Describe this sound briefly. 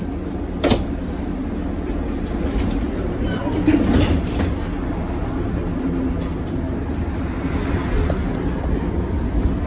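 Tatra KT4D articulated tram running, heard from on board: a steady low rumble of wheels on rails.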